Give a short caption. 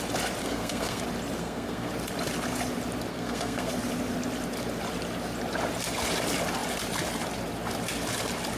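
Water splashing and sloshing in a shallow above-ground frame pool as a Rottweiler wades and moves about in it, in many short irregular splashes over a steady low hum.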